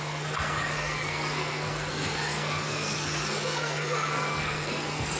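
Several 1/10-scale electric off-road RC buggies racing, their motor whines rising and falling as they speed up and slow down, over a steady low hum. A sharp knock sounds about half a second in.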